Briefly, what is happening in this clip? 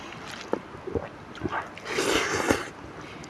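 Close-up eating sounds of a man chewing a mouthful of rice and smoked pork: soft wet smacks and clicks.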